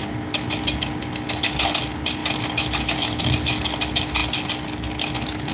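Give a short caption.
Salt grains sprinkled from the fingers onto plastic wrap stretched tight over a beaker, landing in a faint, irregular patter of tiny ticks.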